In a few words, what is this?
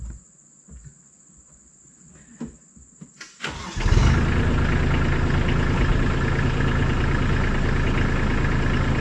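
tractor engine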